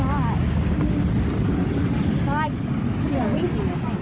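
A steady low outdoor rumble, with a child's high voice calling out briefly near the start and again about two and a half seconds in.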